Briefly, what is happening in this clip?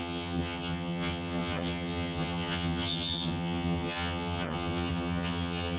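Metal clicks and clinks of small bolts, washers and a socket T-wrench against a truck alternator's aluminium housing as it is taken apart.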